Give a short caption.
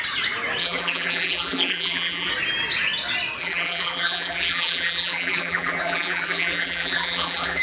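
Caged white-rumped shamas (murai batu) singing: a loud, dense, unbroken mix of overlapping whistles, trills and chattering calls, with human voices mixed in.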